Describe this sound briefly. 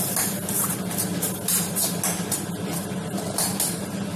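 Slotted metal spatula scraping and clinking against a stainless steel kadai as a wet onion-tomato masala is stirred.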